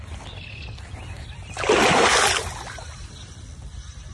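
Water splashing for under a second, about two seconds in, as a hooked northern pike thrashes in the shallows at the bank. Otherwise faint outdoor background noise.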